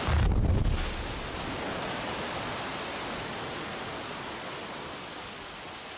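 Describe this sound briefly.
Quarry rock blast.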